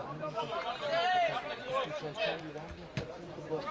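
Men's voices shouting and calling across an outdoor football pitch, with one sharp knock just over two and a half seconds in.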